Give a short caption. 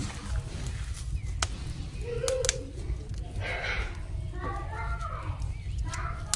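Wet squelching and sticky clicks of a gloved hand kneading raw minced meat and pressing it into bell peppers, over a steady low hum.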